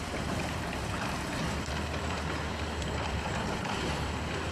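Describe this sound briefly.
Garbage truck's engine running at a distance as a steady low hum.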